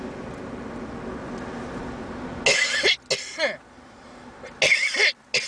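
Steady road and engine noise inside a car cabin, then a person coughs twice in quick succession and again about two seconds later; the cabin rumble is lower after the coughs.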